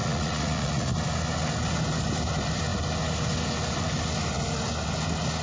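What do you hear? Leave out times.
Corn combine harvester's engine running steadily while the machine harvests corn.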